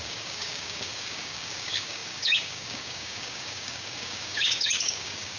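Budgerigars chirping: a couple of short chirps about two seconds in, then a quick burst of chirps near the end, over a steady hiss of rain.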